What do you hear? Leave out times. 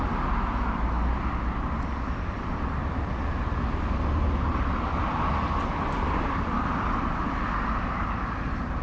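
Street traffic on a city avenue: a steady low rumble of engines and tyre noise that swells and eases several times as vehicles pass.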